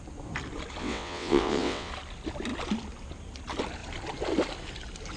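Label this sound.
water splashing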